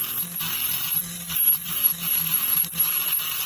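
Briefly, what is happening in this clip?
Small pen-style rotary tool running steadily, its buffing wheel pressed against brass screwdriver parts to polish them, a steady motor hum with the rub of the wheel on the metal.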